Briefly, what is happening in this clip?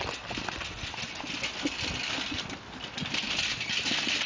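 Steel-mesh garden wagon loaded with empty plastic buckets, rattling and clattering without a break as it is pulled over frozen, bumpy ground.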